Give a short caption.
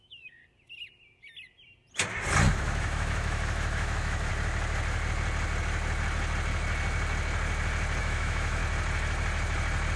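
Birds chirping.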